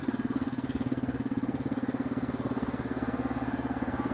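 Yamaha TT-R225's single-cylinder four-stroke engine idling steadily as it warms up, with an even, rapid putter. To the ear it sounds like a two-stroke.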